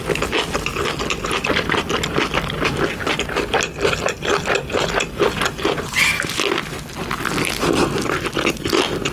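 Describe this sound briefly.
Close-miked chewing of a large mouthful of gimbap (seaweed-wrapped rice roll), with many small sharp crackles and wet mouth sounds throughout.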